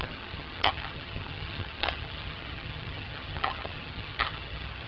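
A handful of faint, sharp clicks at uneven intervals over a low steady hiss.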